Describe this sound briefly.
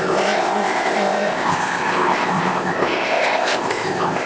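Alpine A110 rally car's rear-mounted four-cylinder engine revved hard and lifted off over and over as it is driven through a tight slalom.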